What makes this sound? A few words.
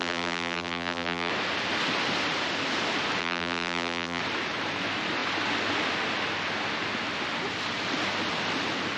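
surf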